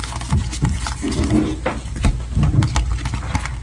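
Baseball trading cards being handled and dealt onto piles by hand: soft, irregular taps and rustles of card stock, with a few sharper ticks.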